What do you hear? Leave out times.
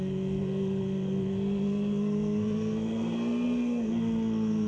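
Suzuki GSX-R750 K5's inline-four engine at high revs on track.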